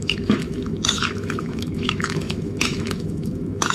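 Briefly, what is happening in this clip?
A person chewing and smacking while eating a bowl of rice porridge, close to the microphone.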